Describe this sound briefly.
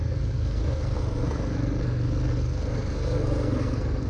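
Motorcycle engine running steadily while riding a dirt track, its note rising and falling a little with the throttle, over a steady rush of wind and road noise.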